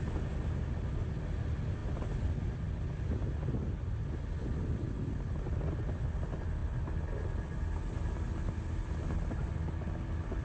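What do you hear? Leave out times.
Engine of a Kymco motorbike running at a steady cruising speed while riding, with a steady low rumble.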